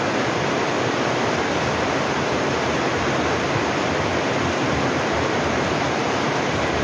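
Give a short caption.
Heavy typhoon rain pouring steadily onto a flooded, muddy yard and garden: a loud, even hiss.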